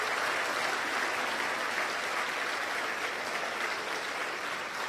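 Audience applauding in a lecture hall, a dense, steady clapping that begins to ease off near the end.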